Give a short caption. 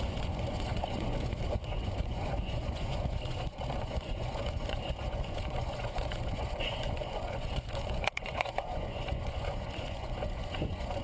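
Steady rumble of wind and bicycle vibration picked up by a handlebar-mounted camera in its housing as a cyclocross bike is ridden over pavement and grass. A few brief knocks and dropouts break it.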